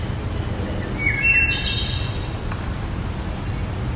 Beech Drive, Rock Creek Park Washington, DC - Birdsong in Rock Creek Park
Birdsong in Rock Creek Park on a Saturday evening after a storm